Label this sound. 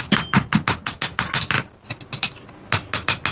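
hammer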